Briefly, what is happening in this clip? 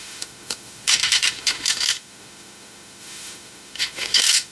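Black plastic American Girl of Today doll clothes hangers clacking against one another as they are handled.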